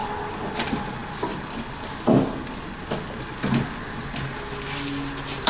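Gloved hands twisting off plastic wire nuts and pulling apart the float switch's wires: scattered small clicks and rustles, with one louder knock about two seconds in.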